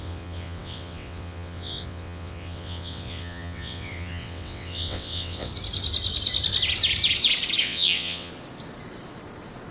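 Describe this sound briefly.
Small birds chirping on and off over a low outdoor rumble.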